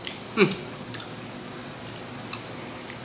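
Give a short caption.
Chopsticks and a spoon clicking and scraping in a noodle bowl during a meal.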